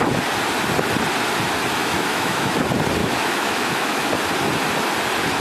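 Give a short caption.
Steady rushing of a fast river, with wind buffeting the microphone.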